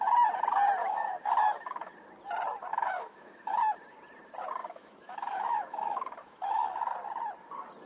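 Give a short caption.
Whooping cranes calling.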